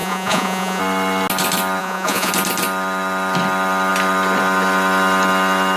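Pneumatic brad nailer firing quick strings of nails into pine slats. Rapid clatters of shots come at the start and again about one and a half to two and a half seconds in, over a steady mechanical hum.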